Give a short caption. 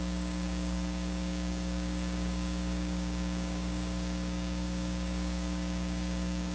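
Steady electrical mains hum with a layer of hiss, with no other sound. It dips out briefly a few times.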